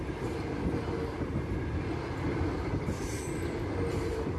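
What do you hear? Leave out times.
Locomotive-hauled passenger train passing a platform at speed.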